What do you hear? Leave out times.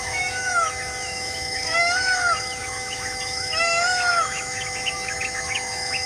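Wild birds calling in scrub forest: a busy chorus of short chirps.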